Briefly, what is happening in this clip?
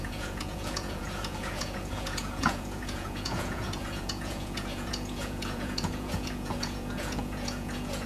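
Vintage Paico owl automaton clock's weight-driven pendulum movement ticking steadily in good beat, a faint even tick-tock.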